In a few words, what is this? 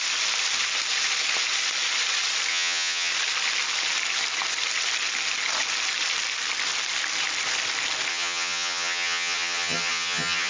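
frying food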